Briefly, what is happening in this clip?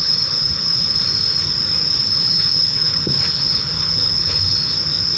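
Crickets singing, a continuous high-pitched trill that never pauses, over a faint low hum.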